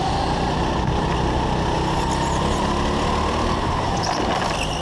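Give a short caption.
Kart engine running hard from the driver's seat, its pitch rising and falling as the kart accelerates and lifts through the laps, with two sharp knocks.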